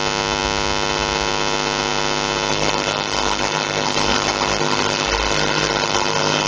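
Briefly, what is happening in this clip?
Steady electrical hum with a stack of even overtones, unchanging throughout and with no other sound over it.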